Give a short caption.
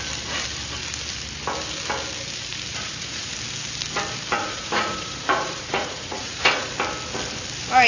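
Shaved steak and onions sizzling on a hot flat-top griddle while a metal spatula scrapes and taps against the steel plate, chopping and turning them. The sizzle is a steady hiss, broken by many sharp, irregular clicks from the spatula.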